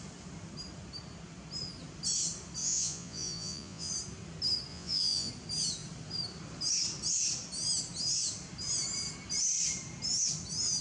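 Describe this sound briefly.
A bird calling nearby.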